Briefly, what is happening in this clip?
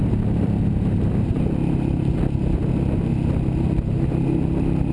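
Yamaha V Star 650's air-cooled V-twin running steadily at highway cruising speed, with wind rush on the microphone.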